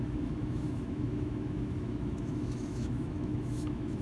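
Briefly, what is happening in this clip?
A steady low hum runs underneath, with a few faint light scratches and soft ticks as a pointed clay tool is drawn through a soft clay slab and the cut squares are lifted apart.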